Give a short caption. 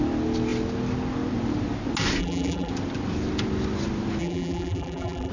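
Sparse metallic clicks and scrapes of pliers and gloved fingers working the cotter pin out of a 1980 Camaro's front spindle castle nut and spinning off the finger-tight nut.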